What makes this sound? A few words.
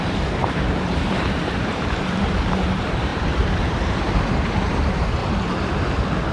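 river rapid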